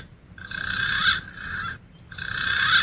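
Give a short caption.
Green pigeon (punai) calls.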